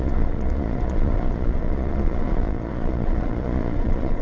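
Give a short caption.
A car driving at motorway speed, heard from inside the cabin: a steady mix of engine, tyre and wind noise, mostly low in pitch.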